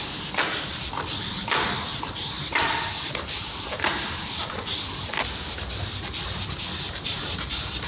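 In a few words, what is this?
pressure washer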